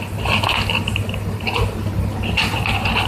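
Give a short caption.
Stiff paper and card rustling and crinkling, with scattered sharp taps, as the folded flaps of a handmade paper explosion box are pressed shut and a card lid is fitted over it. A low steady hum lies underneath.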